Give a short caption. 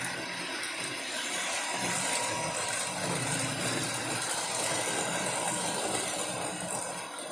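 Several model trains running at once: a steady mix of electric motor hum and wheels rattling over the track as trains pass close by.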